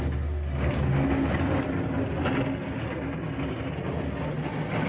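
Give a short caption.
2003 Mustang 2054 skid steer's diesel engine running as the machine drives and turns on its wheels.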